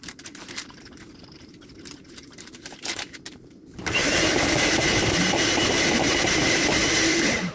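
Electric hand mixer, by its owner's account a weak one, whipping eggs for sponge-cake batter in a bowl. It switches on about halfway through, runs at a steady pitch and cuts off abruptly just before the end. Before it starts there are only faint light clicks.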